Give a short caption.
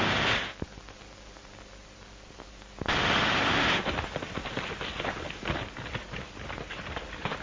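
Scattered gunfire: many sharp shots and cracks throughout.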